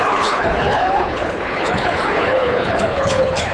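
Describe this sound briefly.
Basketball being dribbled on a hardwood gym floor during live play, with spectators' and players' voices throughout. The sound rings in a large hall.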